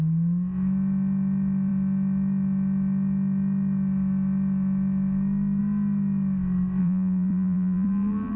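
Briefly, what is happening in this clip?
Drag-racing sport bike engine running steadily at a fast idle.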